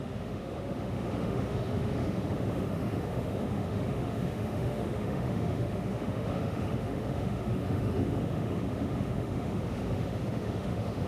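Steady low rumble of wind and waves breaking on the shore, heard from inside a parked car.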